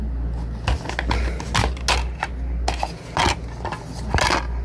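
Plastic DVD case being handled and snapped open: a scatter of sharp clicks and clatters, the loudest about one and a half seconds in and again near the end, over a steady low hum.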